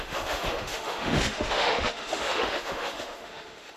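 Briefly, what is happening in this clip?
Rapid running footsteps.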